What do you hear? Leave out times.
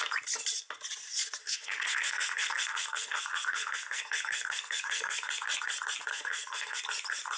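Trigger spray bottle sprayed in very fast repeated pumps, making a rapid, almost unbroken train of hissing sprays with a few short pauses, recorded close on an earphone microphone.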